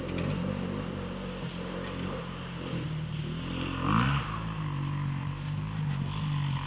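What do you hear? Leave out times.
Motocross bike engine revving up and down as it rides the muddy track.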